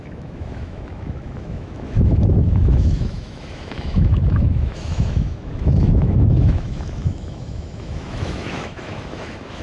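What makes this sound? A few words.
wind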